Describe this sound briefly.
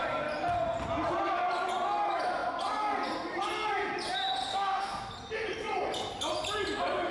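Basketball bouncing on a hardwood gym floor during play, with players' voices calling out over it, echoing in a large gym.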